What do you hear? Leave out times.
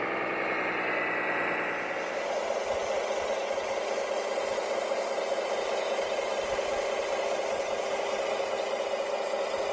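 Radio-controlled model tractor's drive whining as it hauls loaded dump trailers over gravel, its pitch drifting slightly.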